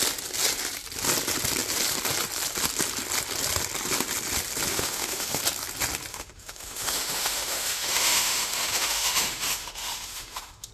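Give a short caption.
Plastic packaging crinkling and tearing as a die-cast model part is unwrapped by hand.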